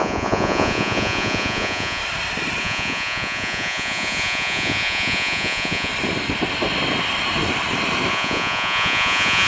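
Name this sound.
jet engine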